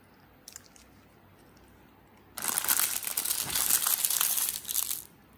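A foil-lined plastic croissant wrapper being crumpled up in a hand, a loud dense crinkling that starts about two and a half seconds in and lasts about two and a half seconds.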